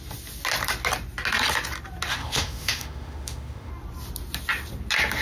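A deck of tarot cards being shuffled and handled: faint, irregular light clicks and flicks of card stock, bunched in the first half and again near the end.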